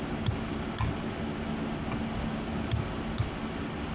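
Four sharp clicks at a computer, spread unevenly across a few seconds, over a faint steady electrical hum.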